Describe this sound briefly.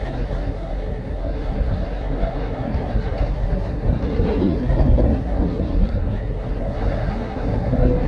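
Freight train of lumber-loaded flatcars rolling steadily past: a continuous rumble of steel wheels on rail with a clickety-clack of wheels over rail joints.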